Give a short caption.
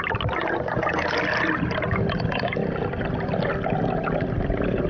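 Underwater water sounds from a breath-hold diver swimming up to the surface: gurgling water noise with many small crackles.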